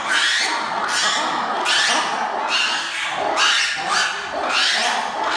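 Red ruffed lemurs calling all together in their loud roar-shriek chorus: harsh, overlapping screams from several animals, pulsing about twice a second.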